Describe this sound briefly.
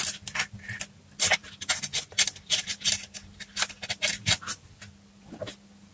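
Earphone cable and thin wires being handled and twisted by hand on a tabletop: faint, irregular rustles and small clicks.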